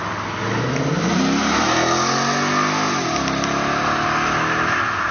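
Ford Mustang's V8 accelerating hard as it pulls away: the engine note climbs, drops at a gear change about two and a half seconds in, climbs again, then fades as the car moves off.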